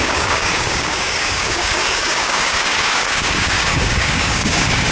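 Wind buffeting the microphone over a steady hiss, the low buffeting growing stronger from about three seconds in.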